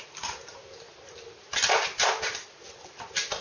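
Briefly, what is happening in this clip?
A dog paws and noses at a hard plastic Nina Ottosson Dog Casino treat puzzle, its pegs and pull-out drawers clattering and knocking in irregular bursts.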